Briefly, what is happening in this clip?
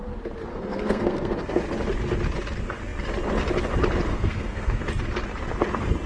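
Mountain bike being ridden along a dirt trail: continuous tyre and riding noise with many small knocks and rattles.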